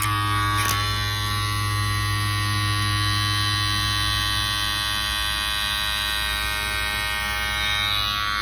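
BaBylissPRO hair clipper running, a steady electric motor hum, with two small clicks in the first second as it is handled.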